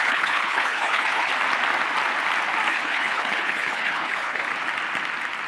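Audience applauding, dying away slowly toward the end.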